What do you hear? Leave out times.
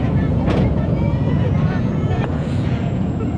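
River ferry engine running with a steady low rumble as the boat pulls in to dock, with passengers' voices faint over it.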